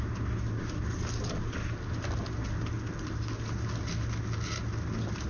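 A lop-eared rabbit chewing and nosing through loose hay: irregular crisp crunches and rustles, over a steady low hum.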